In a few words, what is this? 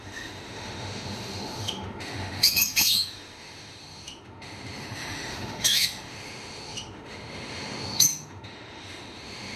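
lovebird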